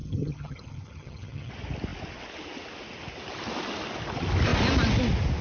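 Sea waves washing onto the shore, with one wave building and breaking loudest about four and a half seconds in. Wind buffets the microphone with low rumbles.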